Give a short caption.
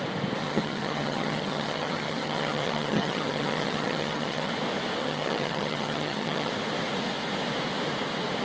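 Kegon Falls, a tall plunge waterfall, giving a steady, even rush of falling water. A few brief faint knocks stand out.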